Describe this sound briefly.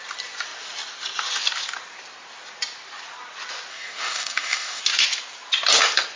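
Paper dollar bills rustling and sliding as they are handled and counted.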